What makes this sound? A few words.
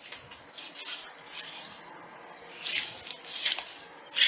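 footsteps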